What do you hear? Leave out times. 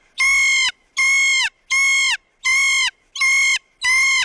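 Kea calling loudly and repeatedly.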